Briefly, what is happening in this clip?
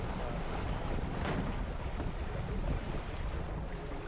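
Wind buffeting the microphone over the rush of water along a sailboat's hull under way.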